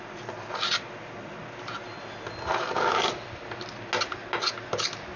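Short scrapes and rubbing with scattered sharp clicks, from grout paste being worked into the joint between the sink countertop and the wall tiles.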